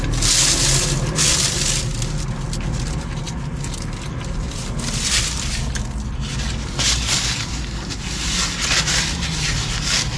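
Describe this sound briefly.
Crunchy fried chicken slider being bitten and chewed, with irregular crackling crunches and the rustle of its wrapper, over a steady low rumble.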